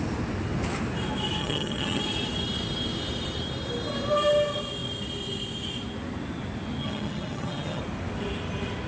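Heavy road traffic with buses passing: a steady rumble, a high squeal for several seconds, and a short horn honk about four and a half seconds in, the loudest sound.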